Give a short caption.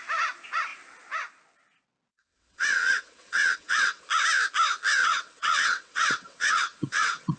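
Recording of American crows cawing.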